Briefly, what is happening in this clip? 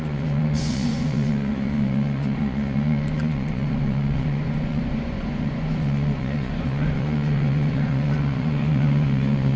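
Idling city transit buses.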